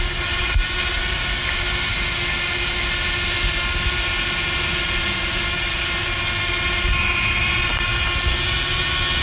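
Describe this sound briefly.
Quadcopter drone's propeller motors whining in flight.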